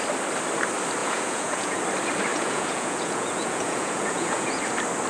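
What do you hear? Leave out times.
Steady outdoor hiss of insects chirring in the riverside greenery, over the low wash of slow river water and paddles dipping.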